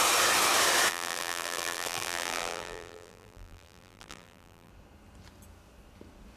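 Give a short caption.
Handheld hair dryer blowing a steady rush of air over a bare scalp to dry off sprayed alcohol.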